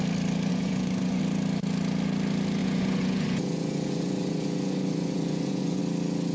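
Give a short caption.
Steady engine drone, like machinery running on a construction site.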